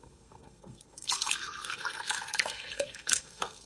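Water being poured from a jug into a small glass cup, starting about a second in and running for about two and a half seconds with a few splashy spatters.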